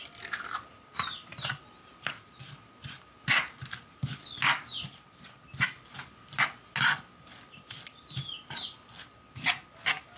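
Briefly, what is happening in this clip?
A metal spoon clinking and scraping against a bowl as raw sausage meat, onion and egg are mixed.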